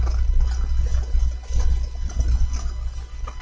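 Uneven low rumble on the microphone, with a few faint clicks of a computer mouse scattered through it.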